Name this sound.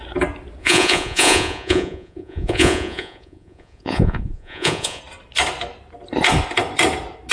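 metal hanger bracket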